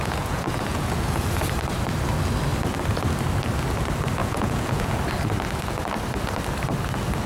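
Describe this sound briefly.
Steady rain of a summer thunderstorm, with many sharp drops pattering close to the microphone.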